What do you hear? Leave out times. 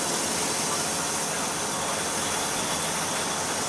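Volvo B6BLE single-deck bus heard from inside the saloon while under way: steady engine hum and road noise throughout.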